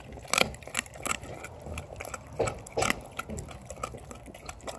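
A dog eating raw chicken from a stainless steel bowl: wet chewing and licking with irregular sharp clicks and crunches, a few louder ones about half a second in and around the three-second mark.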